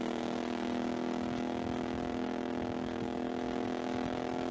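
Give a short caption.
Triumph Bonneville Scrambler 900's 900cc parallel-twin running through a "VW pipes" aftermarket exhaust, pulling hard with revs climbing.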